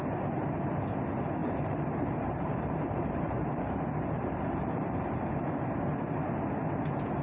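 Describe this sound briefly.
Airliner cabin noise in cruise: a steady, unbroken rush of jet engine and airflow noise heard from inside the passenger cabin.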